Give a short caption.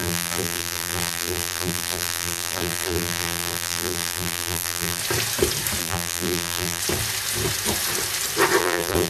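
Food sizzling as it fries in a pan, with a steady hiss. A utensil stirring it knocks and scrapes against the pan over and over.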